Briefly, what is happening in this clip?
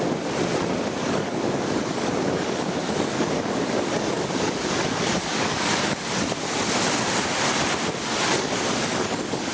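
Stormy sea surf breaking and washing in a continuous rush, with strong wind buffeting the microphone.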